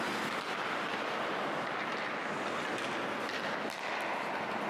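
Ice rink sound: skate blades scraping and gliding on the ice, with several sharp clacks of hockey sticks and pucks, the loudest about four seconds in.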